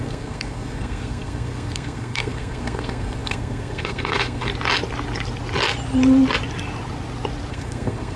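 Eating granola-topped yogurt and banana: quiet chewing with scattered sharp crunches, and a metal spoon clicking against a cut-glass dessert bowl. The sounds are sparse, with most of them between about three and a half and six and a half seconds in.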